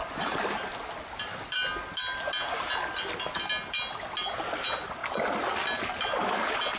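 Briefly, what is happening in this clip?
Small metal bell on a saddled pack horse's tack ringing in irregular clinks as the horse shifts and moves, each ring at the same pitch.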